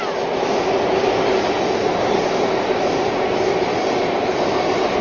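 Steady running noise of a metro train carriage in motion, heard from inside the car.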